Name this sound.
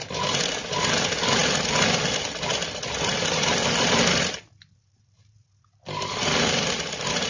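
sewing machine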